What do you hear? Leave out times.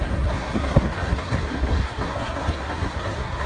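Freight train of tank cars, autoracks and covered hoppers rolling past, its steel wheels rumbling on the rails in one steady, continuous run of sound.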